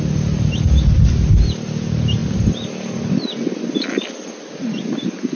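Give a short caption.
Small birds chirping.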